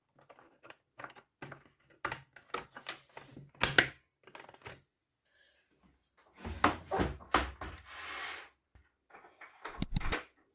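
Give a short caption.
Clusters of hard plastic clicks and knocks: D-cell batteries being pushed into a toy sewing machine's plastic battery compartment and the plastic case being handled and turned over, with short pauses between.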